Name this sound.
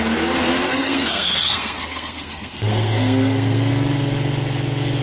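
diesel pickup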